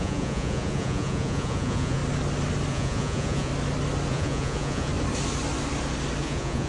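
Water gushing from a hose into an underground tank, over the steady hum of a water tanker truck's engine running. The rush of water turns hissier about four and a half seconds in.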